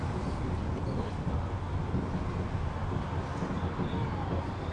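Tram in motion: a steady low rumble from the wheels on the rails and the running gear.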